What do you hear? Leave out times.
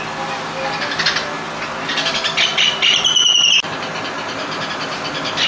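White-throated kingfisher calling.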